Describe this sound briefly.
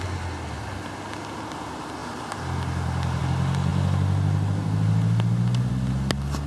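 Motor vehicles passing on the street.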